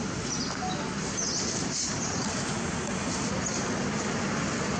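Steady low outdoor rumble with faint, short, high chirps scattered through it and a couple of light clicks, about two and three seconds in.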